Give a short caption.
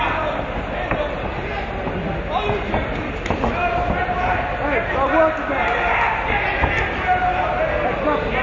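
Several voices of spectators and cornermen shouting over steady crowd noise, with a few short thuds.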